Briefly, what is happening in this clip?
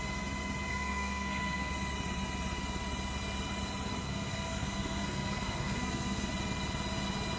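Steady aircraft engine drone heard from inside the cabin, with a constant high whine over a low rumble.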